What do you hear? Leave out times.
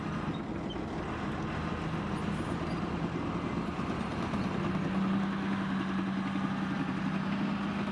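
Caterpillar D5G LGP crawler dozer's diesel engine running steadily as the machine tracks over and grades dirt.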